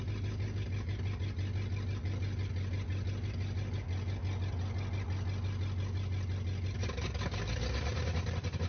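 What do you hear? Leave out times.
1939 Ford truck's flathead V8 running.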